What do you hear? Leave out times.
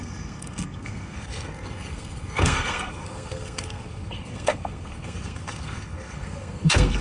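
Metal clicks and knocks from the cab door handle and latch of a JCB 3DX backhoe loader as the door is worked and the machine is climbed.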